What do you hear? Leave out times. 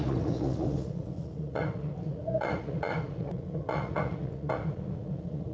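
A silicone pastry brush stirring grape molasses and water on a ceramic plate: a few light clinks and scrapes against the plate, scattered through the stirring, over a faint steady low hum.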